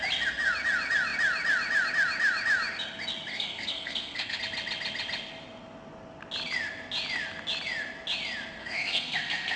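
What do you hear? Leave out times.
Goldfinch-shaped wireless doorbell playing one of its birdsong-trill ring tunes: rapid chirps and trills in phrases with short pauses between them.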